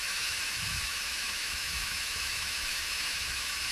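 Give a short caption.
Waterfall falling close by: a steady rushing hiss of water and spray with no letup.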